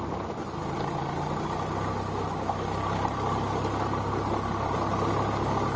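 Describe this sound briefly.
Diesel tractor engine running steadily as the tractor drives through deep mud.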